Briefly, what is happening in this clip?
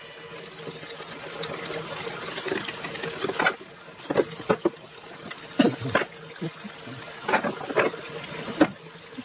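Irregular hollow knocks and clicks of bamboo against bamboo as poles and thin sticks are handled on a floor of whole bamboo poles. The knocks come closer together and louder after an abrupt change a little past the midpoint.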